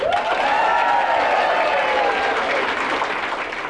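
Audience applauding as a line-dance routine ends, fading away toward the end. One long held tone rises over the clapping at the start and slowly sinks.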